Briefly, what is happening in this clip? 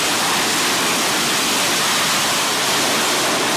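AV-8B Harrier jet running at hover power, a dense, steady jet noise.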